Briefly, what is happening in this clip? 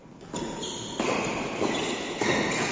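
Sounds of a badminton doubles rally: racket strikes on the shuttlecock and players' footsteps on the court.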